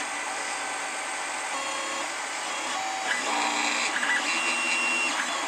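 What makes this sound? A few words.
stepper motor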